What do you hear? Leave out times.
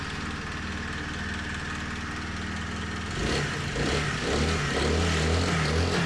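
A cordless drill-driver runs in several short bursts, driving home bolts on the SYM Wideevo 125 scooter's transmission cover.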